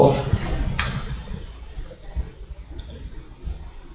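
A sharp click about a second in, then two faint clicks near the end: keys and mouse buttons clicked at a computer as terminal commands are entered.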